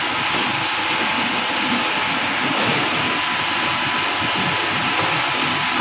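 Waste-sorting machinery running steadily: a constant loud mechanical drone with a thin, steady high whine over it.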